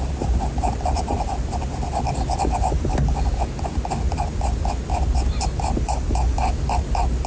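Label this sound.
pencil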